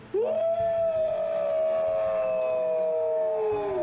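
A woman imitating howling wolves with her voice through cupped hands: one long howl that starts about a third of a second in, swoops up and holds, with a second, lower pitch sounding at once and sliding slowly down.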